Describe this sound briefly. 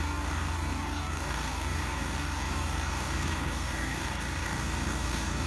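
Campbell Hausfeld 8-gallon 'Half the Noise' quiet air compressor running steadily as it fills its tank: a low, even hum, ridiculously quiet.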